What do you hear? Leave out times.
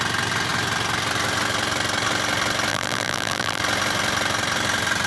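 Isuzu 4HG1 four-cylinder diesel engine idling steadily.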